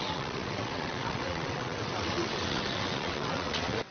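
Steady street traffic noise, a continuous even rush of passing vehicles with faint voices mixed in, cutting off abruptly at the end.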